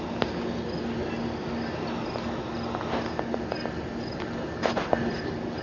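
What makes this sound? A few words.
cricket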